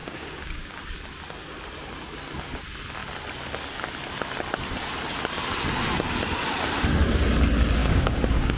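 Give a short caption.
Steady rainfall with scattered close drops ticking.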